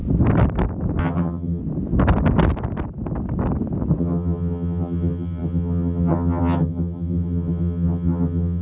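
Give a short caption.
Strong, gusty wind buffeting the microphone, surging and easing in loud rushes.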